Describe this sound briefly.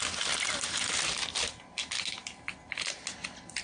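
Plastic packaging crinkling and rustling as it is handled and pulled open.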